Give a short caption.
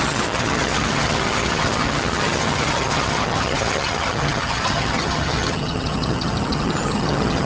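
Boat underway on calm water: a steady rushing of water and motor noise.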